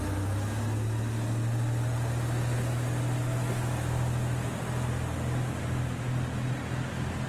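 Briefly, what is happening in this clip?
ET122 diesel railcar's engine idling at the platform.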